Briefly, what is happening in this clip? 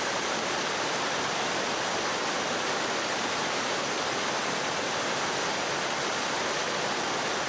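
River water rushing over a low line of rocks in small rapids, a steady, unbroken rush of flowing water.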